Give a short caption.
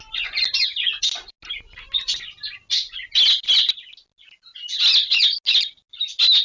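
Indian ringneck parakeets chattering in quick clusters of high, scratchy calls while a pair mates.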